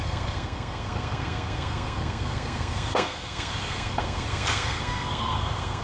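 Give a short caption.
Ice hockey rink sound: a steady low hum with several sharp cracks of sticks and puck hitting the boards and glass.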